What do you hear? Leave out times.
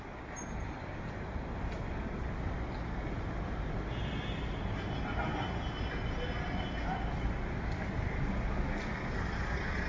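City road traffic.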